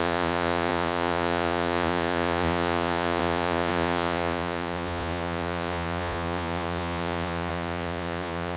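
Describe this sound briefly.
Shallow mountain creek running over rocks and cobbles, a steady rushing.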